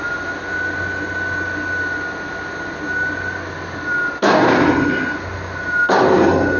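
Bauer BG rotary drilling rig running, with a steady low hum and a steady high whine, broken by two loud bangs about four and five and a half seconds in that each die away over about a second.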